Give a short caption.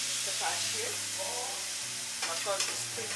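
Vegetables sautéing in butter and oil in a frying pan, sizzling steadily, with a fork clicking and scraping against the pan many times as they are stirred.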